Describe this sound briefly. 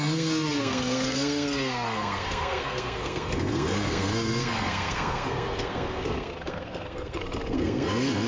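Hard enduro dirt bike engine revved up and down over and over.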